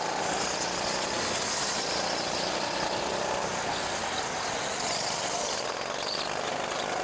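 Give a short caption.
Rental go-kart engines running hard on board a kart lapping an indoor track, the engine note rising and falling again and again as the karts speed up and slow for the corners, over a steady wash of road and wind noise.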